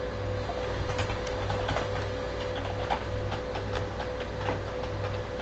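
Computer keyboard keys clicking irregularly as a password is typed, over a steady electrical hum.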